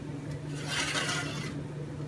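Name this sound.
glass on metal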